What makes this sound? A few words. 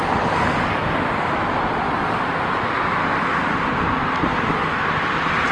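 wind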